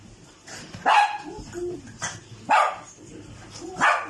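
Poodle puppies barking during rough play: three loud, sharp barks about a second and a half apart, with a softer yap and low grumbling between them.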